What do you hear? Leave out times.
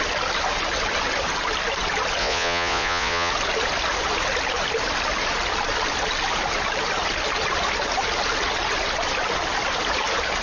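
Stream water running steadily, a continuous even rush made of many small trickles and splashes.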